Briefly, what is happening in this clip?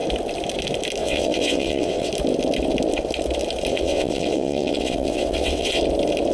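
Small underwater vehicle's motor running steadily underwater, heard through the camera housing, with a constant crackle of small clicks.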